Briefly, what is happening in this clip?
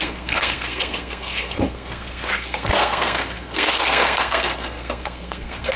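A clear plastic bag crinkling as a nylon rifle sling is pulled out of it and laid out on a table, with irregular rustling and a few sharp clicks.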